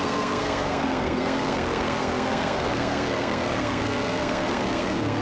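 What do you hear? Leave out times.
Winged sprint car's V8 engine heard on board from the cockpit. It runs low and steady.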